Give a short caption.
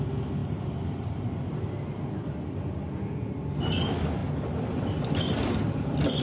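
Mercedes-Benz Citaro city bus heard from inside the cabin while driving: steady diesel engine hum rising and falling with the throttle, with road noise.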